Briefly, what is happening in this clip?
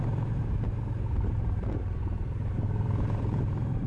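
Motorcycle engine running on the move.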